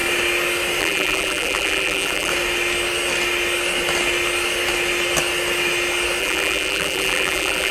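Electrolux electric hand mixer running at one steady speed, its twin beaters whipping frothy egg whites in a stainless steel bowl: a constant motor whir with a steady hum.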